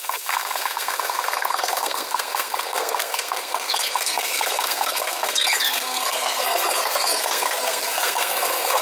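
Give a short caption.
Small hard wheels of a pushed cart or rolling luggage rattling and squeaking over concrete paving, a fast run of clicks that goes on throughout.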